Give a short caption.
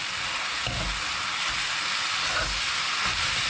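Instant noodles sizzling in a hot pan as they are stir-fried, with a spatula knocking and scraping against the pan now and then.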